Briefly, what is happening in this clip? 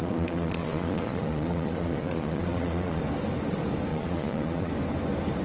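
Steady background noise.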